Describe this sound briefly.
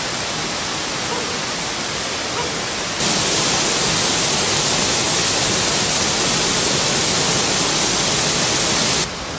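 Steady rush of a mountain torrent's water.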